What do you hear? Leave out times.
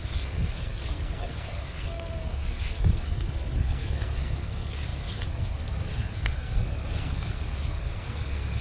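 An insect trilling steadily at a high pitch, with scattered short bird chirps over it and a low rumble underneath.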